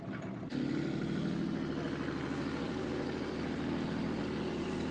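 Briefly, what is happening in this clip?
Bass boat outboard motor running under way, its engine note over a rush of wind and water.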